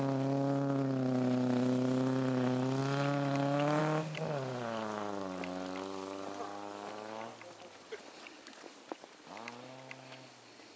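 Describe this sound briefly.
A car driven hard on a snowy field, its engine rising in pitch as it accelerates.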